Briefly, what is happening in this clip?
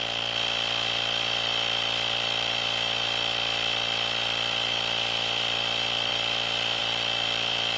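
Parkside 20 V cordless tyre inflator running steadily with a high-pitched whine, pumping up a deflated motorcycle tyre as the pressure climbs from about 1.6 to 2.2 bar.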